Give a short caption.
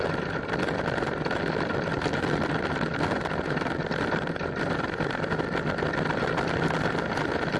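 Go-kart engine running steadily, heard from the kart's onboard camera as it drives on track, with wind buffeting the microphone.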